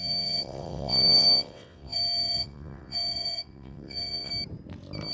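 Motorized shopping cart's warning beeper sounding a steady series of loud half-second beeps, about one a second, the alarm of the cart driving in reverse.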